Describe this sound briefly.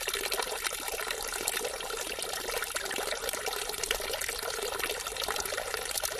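A water fountain running: a steady flow of water.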